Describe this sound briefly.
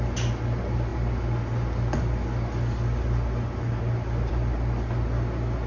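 Glass spice jars and their lids clicking and knocking on a countertop as a jar is opened and ground spice is poured through a funnel into another jar.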